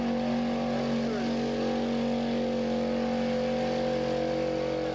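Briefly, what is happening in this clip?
Engine of a mud-bogging off-road vehicle revving hard in a mud pit.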